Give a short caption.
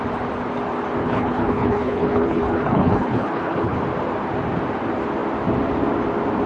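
Boeing 787-8 airliner's GEnx jet engines at takeoff thrust.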